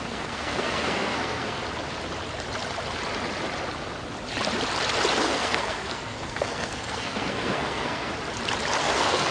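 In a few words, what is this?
water waves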